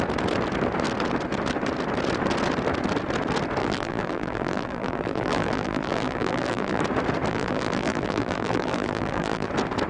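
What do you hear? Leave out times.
Wind buffeting a handlebar-mounted camera microphone on a motorcycle riding at highway speed: a steady rush of noise with constant small gusty flutters, and the bike's engine and tyre noise buried beneath it.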